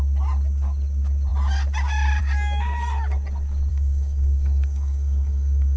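Chickens clucking, then a rooster crowing once, about one and a half seconds in. A steady low rumble runs underneath.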